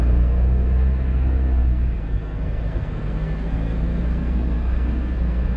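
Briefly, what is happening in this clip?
Jeep Wrangler engine running as it drives an off-road trail, its pitch shifting up and down with the throttle. A higher whine rises and falls several times along with it.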